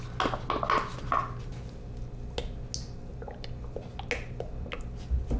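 Scattered light clicks and taps of a silicone spatula and small cup against plastic pitchers while colorant is stirred into cold process soap batter.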